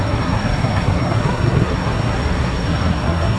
Soundscapes > Urban
Traffic in a street of Calapan city, Philippines. I made this recording near a downtown street of Calapan city (Oriental Mindoro, Philippines), standing just in front of Nuciti Mall, which shall open a few minutes later. One can hear quite heavy traffic with lots of vehicles (cars, motorcycles, some trucks and some jeepneys) passing by and onking at times, as well as the voices of some people in the street. Recorded in July 2025 with a Zoom H6essential (built-in XY microphones). Fade in/out applied in Audacity.